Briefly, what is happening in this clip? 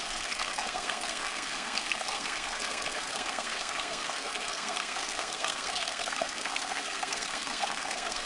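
Steady rushing, trickling sound of running water with fine scattered ticks.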